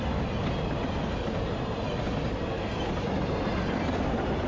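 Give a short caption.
Freight cars of a passing Canadian Pacific train, tank cars and covered hoppers, rolling by at speed: steel wheels clattering steadily over the rail joints in a loud, continuous rumble.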